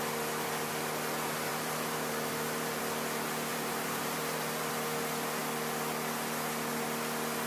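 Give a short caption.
Passenger speedboat's engine running steadily at cruising speed, a constant drone over the hiss of rushing water and wind.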